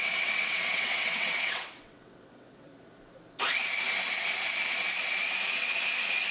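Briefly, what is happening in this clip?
Small electric food processor motor whirring as it purées chickpeas into hummus, switched on in three runs.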